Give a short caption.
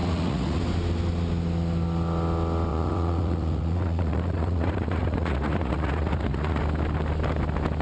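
Cessna Aerobat's piston engine and propeller droning steadily, heard from inside the cabin during aerobatic manoeuvres.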